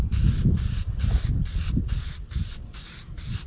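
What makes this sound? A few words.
spray can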